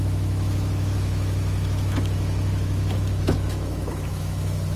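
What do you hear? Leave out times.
Cold start of a Jeep Grand Cherokee SRT8's 6.1-litre HEMI V8 with a cold air intake.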